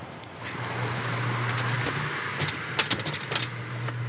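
A vehicle engine humming steadily, its noise swelling about a second in, with a few sharp clicks near the middle as the handle of a locked glass door is tried.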